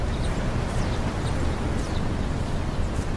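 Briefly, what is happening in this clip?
Outdoor ambience: a steady low rumble, with faint short bird chirps scattered throughout.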